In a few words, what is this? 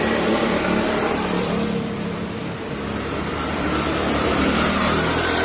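vehicle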